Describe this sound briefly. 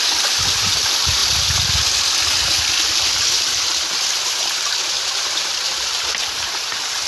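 Shallow creek water running and trickling steadily over flat rock slabs and stones.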